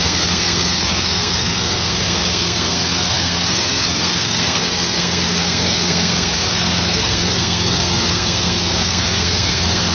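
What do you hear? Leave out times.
Air-powered gravity-feed paint spray gun hissing steadily as it sprays paint onto a car body panel.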